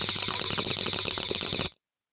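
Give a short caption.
A hit from a glass water pipe.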